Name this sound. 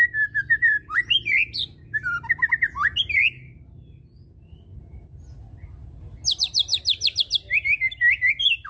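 songbird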